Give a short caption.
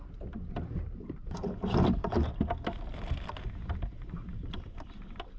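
Knocks and scraping as tied mud crabs are handled and set into a hard plastic cooler box.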